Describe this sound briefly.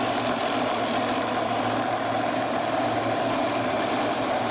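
Drag racing engines running at very high volume, overloading the camcorder microphone, with abrupt changes in the sound at several shot cuts.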